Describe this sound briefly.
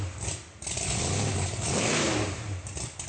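Rat rod coupe's engine running through open zoomie headers.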